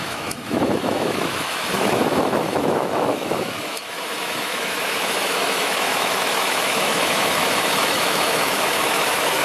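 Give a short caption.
Ford F-450 truck engine idling steadily, heard close with the hood open.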